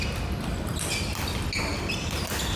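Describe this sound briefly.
Table tennis balls clicking off paddles and tabletops, irregular sharp clicks from rallies at several tables at once in a large hall, with voices in the background.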